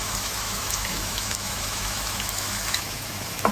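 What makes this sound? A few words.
frying food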